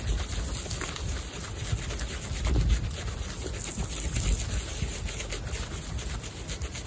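Baby guinea pigs munching chopped fresh grass close up: a dense run of small crunching clicks and rustling. A few low thumps sound underneath, the loudest about three seconds in.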